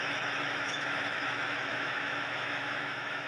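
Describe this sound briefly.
Steady background hiss with a faint low hum, easing off slightly; no distinct event stands out.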